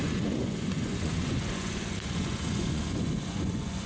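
Off-road buggy's engine running steadily as it drives across a grass track, with a brief sharp click about two seconds in.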